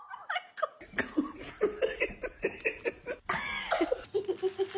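A person laughing in quick repeated bursts, about three or four a second, for a couple of seconds. This is followed by a louder short outburst and a steady held vocal tone near the end.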